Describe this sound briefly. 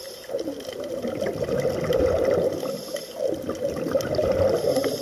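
Scuba regulator exhaust.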